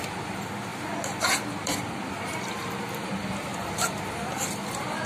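Steel spoon stirring a wet milk mixture in a metal pressure cooker, clinking against the pot three times about one and a half seconds in and once more about four seconds in.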